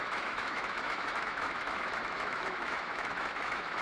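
Large rally crowd applauding steadily.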